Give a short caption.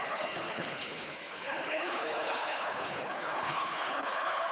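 Futsal ball being kicked and bouncing on a sports-hall floor, a string of sharp knocks that echo in the hall, over constant shouting and chatter from players and spectators.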